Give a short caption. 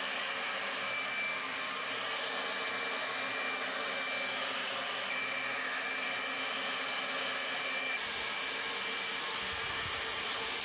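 Handheld hair dryer running steadily, blowing air onto hair held on a round brush: an even rush of air with a thin high motor whine at one pitch.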